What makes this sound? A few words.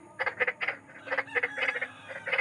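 frog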